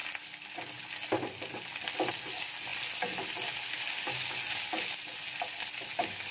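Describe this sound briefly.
Baby corn and vegetables sizzling in hot oil in a non-stick frying pan while a wooden spatula stirs them.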